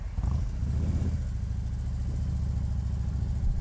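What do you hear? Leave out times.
Harley-Davidson touring motorcycle's V-twin engine pulling away.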